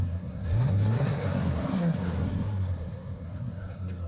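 A car engine accelerating, rising suddenly about a second in and then fading away, over a steady low engine rumble.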